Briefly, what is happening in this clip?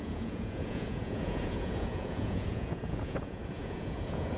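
Freight cars loaded with shipping containers rolling past close by: a steady rumble of steel wheels on rail, with irregular clacks as the wheels run over the track.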